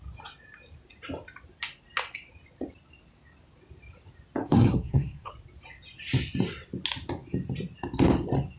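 Small clicks and taps of a thick phone case being pressed onto a Huawei Nova 3 smartphone, with a louder snap about four and a half seconds in and another near the end as the case's edges seat around the phone.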